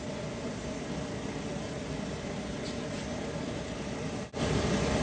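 Gun-type oil burner firing: the steady noise of its blower motor and the oil flame, with a steady hum. The combustion air is set very low, giving a smoky, incomplete burn. About four and a half seconds in, the sound breaks off for an instant and comes back louder.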